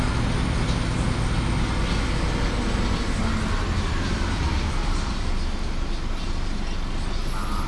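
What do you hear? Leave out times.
Cabin sound of a 2004 Gillig Advantage transit bus under way.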